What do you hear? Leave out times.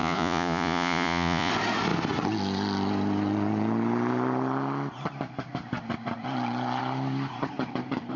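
Turbocharged Mitsubishi Lancer Evolution X rally car engines at full throttle, the note climbing in pitch as the cars accelerate.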